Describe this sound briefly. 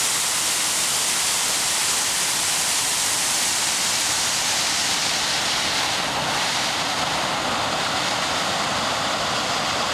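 Fast, high mountain river in heavy snowmelt runoff, water rushing over rapids and a waterfall as a steady, loud rush.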